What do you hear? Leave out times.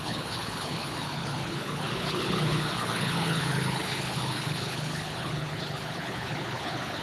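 Street traffic.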